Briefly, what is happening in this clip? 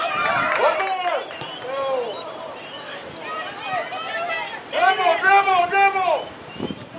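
Parents shouting from the sidelines during a soccer game, really loud: a string of high-pitched yelled calls one after another.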